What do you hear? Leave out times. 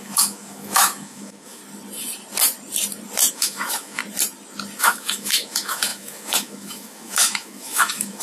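Glitter slime pressed and squeezed by hand, giving a string of sharp, sticky clicks and pops at irregular intervals.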